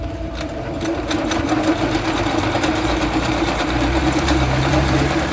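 Jaguar CD-2205MP computerized sewing machine running steadily as it stitches a decorative embroidery pattern, a motor hum under a rapid, even needle clatter.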